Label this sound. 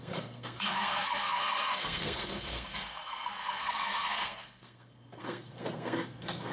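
engine starter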